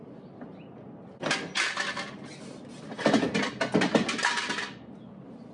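Infiniti FX plastic front bumper cover clattering and its clips snapping as it is pulled loose from the car: two bouts of rapid clicks and knocks, the second longer.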